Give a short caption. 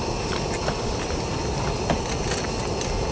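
Sardine and onion stew simmering in a steel camping pot.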